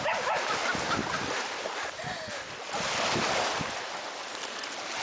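Small waves washing up on a sandy beach, with a wave swelling and washing in about two and a half seconds in.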